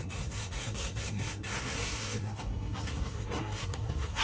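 Hand trigger spray bottle being squeezed in a rapid run of short hissing sprays over the first second and a half, misting the stiff cloth of a turban to set it. A single brief louder rustle comes near the end.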